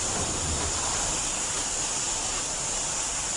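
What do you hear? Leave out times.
Steady hiss of escaping steam from a steam locomotive.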